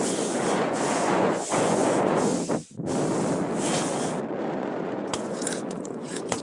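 Foley imitation of snow: a continuous swishing rub, as of arms and legs sweeping a snow angel. After a sudden brief break just past the middle it turns to scattered small crunches and crackles, as of snow being scooped and packed into a snowball.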